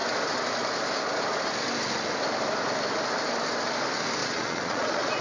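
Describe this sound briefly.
Loud, steady street-market din with motor traffic and faint voices.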